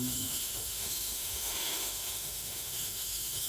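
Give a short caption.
Cheap hand pump sprayer spraying a jet of water into the fins of an air conditioner's indoor unit, a steady hiss: the first water rinse of a dirty, mouldy evaporator.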